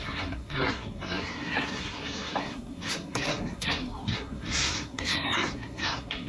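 Silicone spatula stirring and scraping a crumbly flour-and-milk dough mix in a wooden bowl: soft, irregular scraping strokes, two to three a second.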